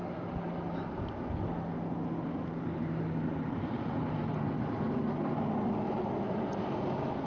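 A vehicle engine running steadily with a low hum, against outdoor noise, swelling a little about four and a half seconds in.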